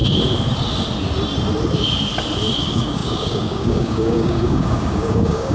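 Street ambience while walking: a steady low rumble, with a high, steady chirring call near the start and again about two seconds in.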